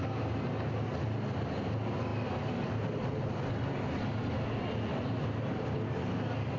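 Onidaiko taiko drumming in a dense, steady roll with no clearly separate beats.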